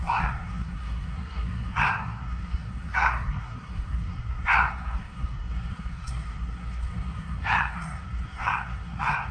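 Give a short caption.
A dog barking: about nine short barks at irregular intervals.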